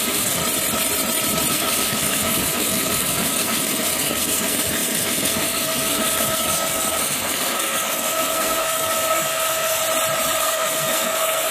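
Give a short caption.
Cylindrical grinder's wheel grinding a radial drill spindle shaft under flood coolant.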